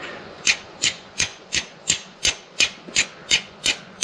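A steel fire striker hit repeatedly against a piece of flint, about ten sharp, evenly spaced clicks at roughly three a second, starting just under a second in. Each strike throws sparks onto char cloth held on the flint.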